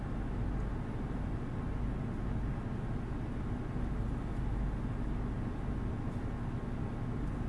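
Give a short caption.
2008 Nissan Diesel Space Runner RA (PDG-RA273MAN) city bus diesel engine running with a steady low hum, heard from inside the passenger cabin.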